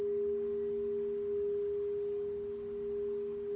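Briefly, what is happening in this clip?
Crystal singing bowls sustaining steady pure tones, a strong higher note over a weaker lower one, their loudness swelling and ebbing slowly as a mallet is run around a bowl's rim.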